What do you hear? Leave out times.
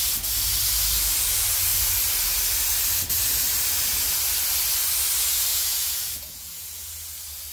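Compressed-air gravity-feed spray gun hissing steadily as it lays clear coat on a car body.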